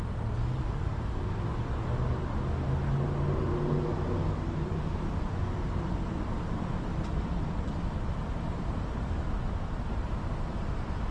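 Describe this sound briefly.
A car's engine and road noise heard from inside the cabin as a steady low rumble.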